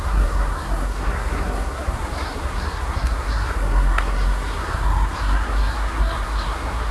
December Sunday morning on a street in a small rural town. Mostly traffic from the near main road, some chirping birds, and very quiet a few pedestrians talking and coughing in a distance.
Binaural recording, Soundman OKM II Klassik microphone with A3-XLR adapter and windshield, Zoom H6 recorder.
Wrist, Germany, 17 December 2017